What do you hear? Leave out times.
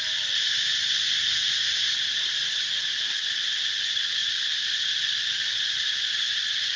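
Loud, steady insect chorus: an unbroken high-pitched drone that holds level throughout.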